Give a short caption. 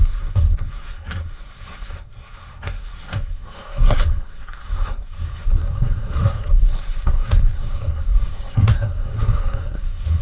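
Sewer inspection camera cable being pushed along a drain pipe: low rumbling and scraping handling noise.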